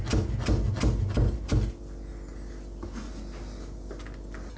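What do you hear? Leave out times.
Nakiri kitchen knife chopping carrot into julienne strips on a cutting board.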